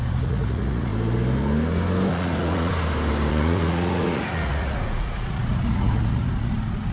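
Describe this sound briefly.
Older-model Mahindra Thar's engine revving as it drives through deep mud.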